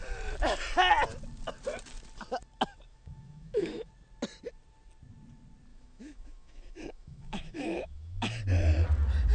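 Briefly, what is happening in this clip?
A man gasping and groaning in pain, in short, strained breaths with pauses between them, from injuries he has just suffered.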